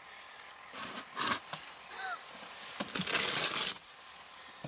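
Rustling and handling noises from an ice angler fighting a hooked whitefish on a short jigging rod. A few short rustles are followed by a louder rustle lasting nearly a second, just after three seconds in.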